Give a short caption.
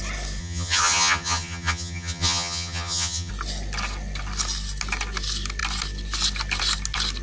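Small clicks and rattles of metal and plastic parts from an old Soviet spinning reel being handled and worked by hand, its spool and top knob turned by the fingers.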